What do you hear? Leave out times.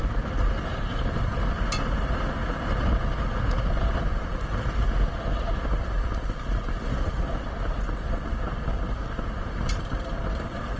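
Hero XPulse 200's single-cylinder four-stroke engine running steadily as the motorcycle is ridden off-road, with a few brief sharp clicks along the way.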